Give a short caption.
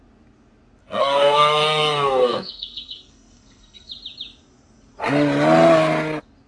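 Moose calls.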